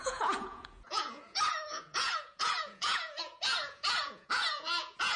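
Husky puppy yipping over and over in short, rapid barks, about three a second, starting about a second in after a single louder cry.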